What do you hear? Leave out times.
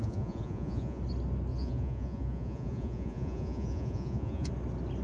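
Car engine and tyre noise heard from inside the cabin while driving on an asphalt road.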